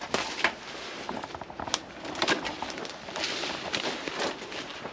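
Dry bramble canes crackling and snapping as they are cut and pulled out of a thicket, an irregular run of sharp snaps over a rustle of brush and dead leaves.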